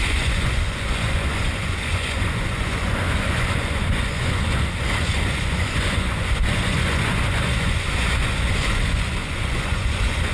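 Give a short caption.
Wind buffeting a head-mounted GoPro camera's microphone over the steady rush of water along a windsurf board under sail, with a few brief thumps.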